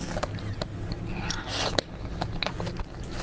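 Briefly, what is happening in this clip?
Close-miked eating of soft mousse cake: wet mouth clicks and chewing, with the fork scraping and cutting through the cake, over a steady low hum.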